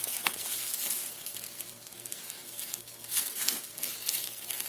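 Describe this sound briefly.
Crinkling and rustling of a softbox's silver metallic lining as hands work inside it, tying ties onto the PVC pipe ribs, in irregular bouts with short pauses between.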